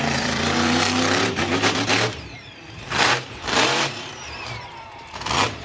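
Monster truck engine revving hard with a deep, loud note that climbs a little and drops off after a couple of seconds, then three short, sharp bursts of sound over the next few seconds.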